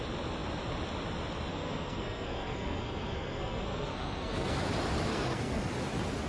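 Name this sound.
rushing noise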